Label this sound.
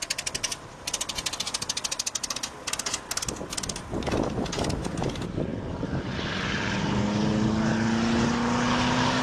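race car engine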